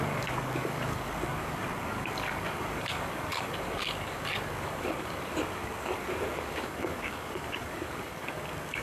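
A person chewing and biting food close to the microphone: short, sharp crunches and clicks of the mouth scattered through, coming thickest about three to four seconds in and again near the end.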